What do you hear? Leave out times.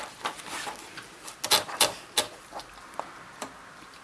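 A 1937 Torpedo 15 portable typewriter being handled as paper is fed in: scattered mechanical clicks and rattles from its carriage and platen.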